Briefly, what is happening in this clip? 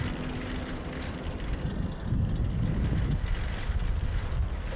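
Wind rumbling on a GoPro's microphone while riding a bicycle over brick paving.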